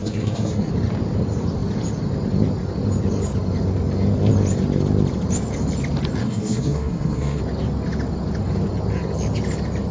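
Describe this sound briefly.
Ruby-throated hummingbirds: short, high chip calls over a quiet background.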